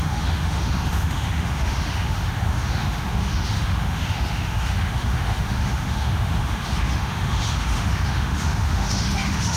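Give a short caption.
Small birds chirping.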